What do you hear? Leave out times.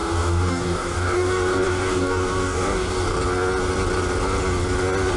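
Yamaha DT125 YPVS two-stroke single-cylinder engine being ridden, its note rising and falling over and over with the throttle.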